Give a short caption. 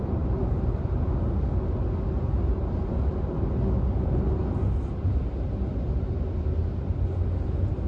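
Car driving at freeway speed: steady, loud road noise from the tyres and engine, with no change in pace.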